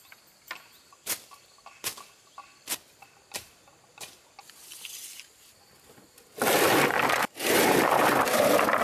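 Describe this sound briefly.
Stones clattering and rattling as a load of river rocks is tipped from a metal wheelbarrow onto a pile.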